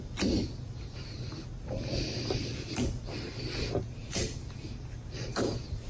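Fingers poking and pressing a bowl of jiggly clear shampoo-and-water slime, giving about five faint, sharp taps spread out over several seconds.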